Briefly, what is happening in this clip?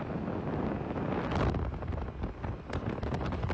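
Heavy wind buffeting the microphone on a Yamaha BWS (Zuma) 50cc scooter running at its top speed of about 63 km/h, with the scooter's running noise underneath.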